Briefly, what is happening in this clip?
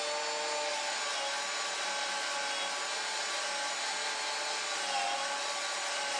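Power drill with a hole saw cutting the vent hole through the boat's plywood side: a steady motor whine whose pitch sags briefly under load.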